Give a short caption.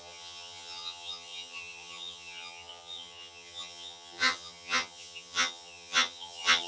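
Egyptian goose honking.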